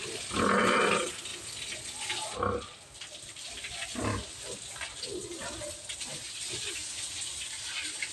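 Water from a hose spraying and splashing onto a pig in its concrete pen, with a steady hiss. A pig calls out loudly about half a second in, with shorter pig calls about two and a half and four seconds in.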